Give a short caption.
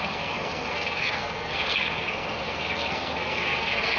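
A Peak-type diesel locomotive's Sulzer engine working hard as it approaches with a train, its sound growing steadily louder.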